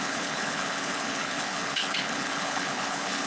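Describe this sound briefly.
Floured chicken breast pieces sizzling in butter and oil in a non-stick pan, a steady frying hiss.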